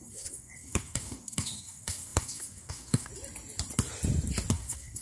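Basketball dribbled and bouncing on an outdoor concrete court: a string of sharp, irregular thuds, with voices faintly behind.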